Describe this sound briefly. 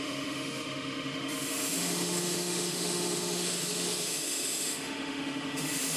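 Wood lathe running with a steady motor hum while a gouge cuts a spinning wooden spindle blank: a hissing scrape that breaks off briefly several times as the tool is lifted.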